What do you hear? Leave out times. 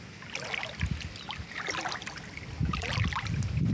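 Leaves and stems rustling and crackling in short spells as a handheld camera pushes through dense brush and grass.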